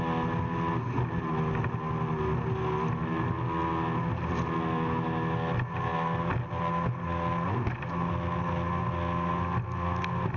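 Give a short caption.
Racing powerboat's engine running hard at speed, a steady drone whose pitch dips briefly a couple of times, over the rush and slap of the hull driving through choppy waves and spray.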